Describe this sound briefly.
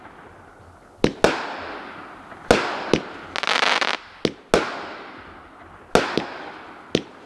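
Rock Your World multi-shot consumer firework cake firing.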